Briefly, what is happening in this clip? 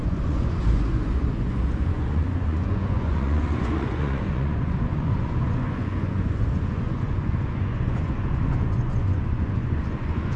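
Steady road traffic: cars passing on a multi-lane avenue, tyre and engine noise.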